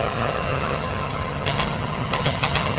Zhongzheng 2nd Rd., Yingge Dist., New Taipei City - In the bamboo forest
In the bamboo forest, Traffic Sound, Traveling by train
Zoom H4n XY+Rode NT4
New Taipei City, Taiwan, 29 November 2011, ~14:00